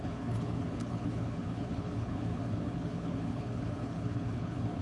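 Steady low machine hum of running workbench equipment, with a faint light tick about a second in.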